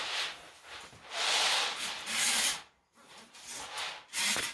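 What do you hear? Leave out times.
Metal cable of a toilet auger being pulled up out of the toilet through a rag, making long rubbing swishes.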